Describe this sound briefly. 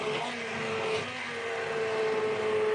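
Hand-held immersion blender running with its blade in a steel pot, churning a liquid pear-and-egg flan mixture.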